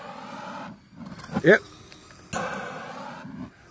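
Handheld propane torch flame burning with a steady hiss, dropping out briefly about a second in and coming back louder about halfway through.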